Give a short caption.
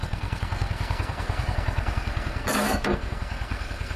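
Side-by-side UTV engine idling steadily.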